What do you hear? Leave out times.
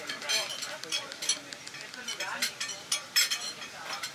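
Indistinct conversation of passengers inside a train carriage, with frequent irregular sharp clicks and clinks.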